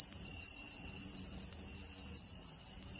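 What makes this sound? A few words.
cricket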